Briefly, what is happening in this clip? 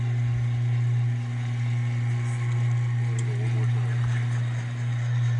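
Steady low mechanical hum of an automated poultry scalder running, its motor turning the mesh rack that dunks the birds in hot soapy water and lifts them out to drain.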